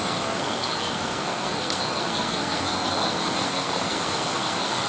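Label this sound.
outdoor ambience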